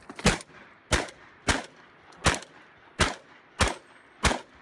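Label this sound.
gunshot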